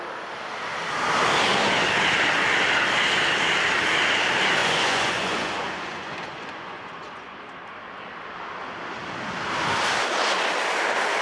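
Amtrak Acela Express trains passing close by: a loud, steady rush of wheels on the rails that swells, eases about midway, and builds again near the end.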